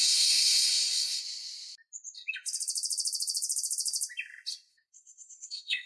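Cicadas buzzing in a dense, steady drone that fades out about one and a half seconds in, followed by a common nightingale singing: a few short notes, a rapid trill lasting about a second and a half, then more varied phrases of repeated notes.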